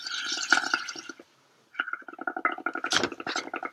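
Air blown through a drinking straw into a bowl of watery paint mixed with washing-up liquid, bubbling faintly. The bubbling breaks off briefly after about a second and a half, then starts again as a fast run of small pops.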